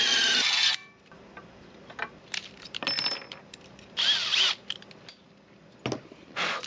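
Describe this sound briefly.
Power drill boring a new bolt hole in the stand's bracket.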